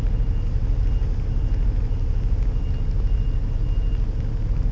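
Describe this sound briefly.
Bavaria 40 sailboat's inboard diesel engine running at low speed while motoring into harbour, a steady low rumble.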